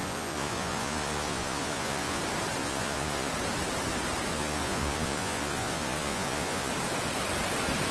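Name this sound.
waterfall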